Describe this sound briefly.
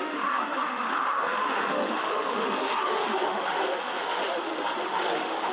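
Lockheed Martin F-22 Raptor with its landing gear down, its twin jet engines passing low overhead: a steady, loud rush of jet noise with a high whine that slowly falls in pitch.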